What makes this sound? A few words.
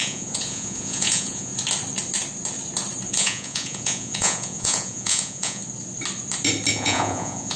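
frying oil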